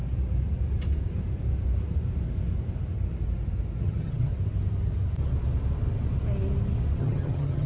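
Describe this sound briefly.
Steady low rumble of a coach bus's engine and tyres on the road, heard from inside the passenger cabin, with quiet talking in the background.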